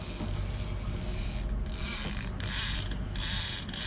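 A fishing reel ratcheting in short bursts, three times in the second half, as a hooked king salmon is played on a trolling rod. A low, steady boat-engine hum runs underneath.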